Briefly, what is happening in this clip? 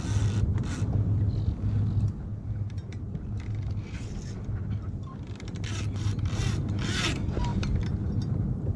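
Scraping and clicking of fishing gear being handled in a kayak, over a steady low hum.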